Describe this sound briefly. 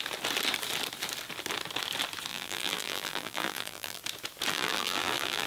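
Clear plastic packaging crinkling as insoles are handled and slid out of their sleeve.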